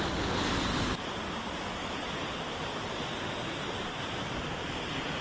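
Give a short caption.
Waterfall pouring, a loud steady rush of falling water.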